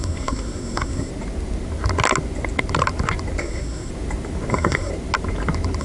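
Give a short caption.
Scattered sharp clicks and knocks, about six of them.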